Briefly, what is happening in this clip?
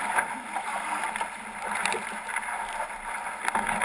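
Water rushing and splashing along the hull of a 505 sailing dinghy moving fast under sail through chop, mixed with wind buffeting the microphone; a steady, unbroken rush.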